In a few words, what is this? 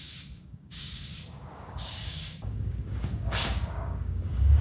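spray paint can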